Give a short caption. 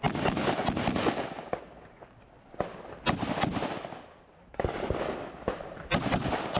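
Rifle gunfire.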